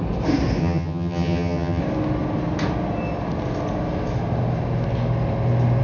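Inside a moving tram or light-rail car: steady running noise with a few clicks and rattles early on. A low steady hum comes in about halfway, and the sound grows louder near the end.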